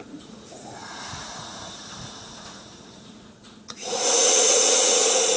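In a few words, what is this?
gas and air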